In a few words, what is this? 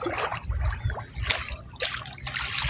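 water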